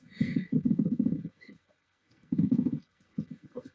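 A woman's low, creaky murmuring voice in two short stretches, with no clear words.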